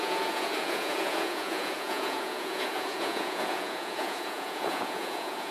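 Machinery of a puffed corn snack processing line running steadily: a dense, even mechanical noise with a faint high whine. There is one sharp click near the end.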